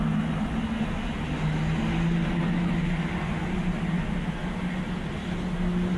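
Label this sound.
drone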